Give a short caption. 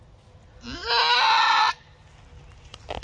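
Boer–pygmy mix doe in labour with her first kid, bleating loudly as she delivers.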